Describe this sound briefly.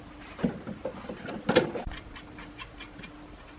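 Irregular small metallic clicks and taps as pliers and fingers work the threaded terminal posts and their nuts on a metal amplifier chassis panel, over a faint steady hum.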